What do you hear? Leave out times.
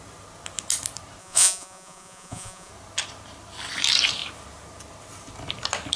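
Small plastic LEGO plates clicking as they are handled and pressed together: scattered sharp clicks.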